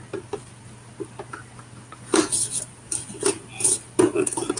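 Small plastic clicks and taps as a flashlight attachment is pressed and fitted against the side of a plastic Mandalorian helmet. The clicks are faint at first, with a sharper click a little over two seconds in and several more after it.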